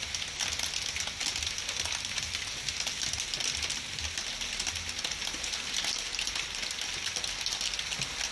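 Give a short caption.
Light rain with many individual drops ticking and pattering close by over a soft, steady hiss.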